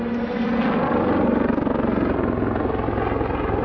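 Army Air Corps Westland Lynx helicopter manoeuvring overhead, its rotor beating in a fast, steady chop with turbine noise. A hum in it drops to a lower pitch after about a second.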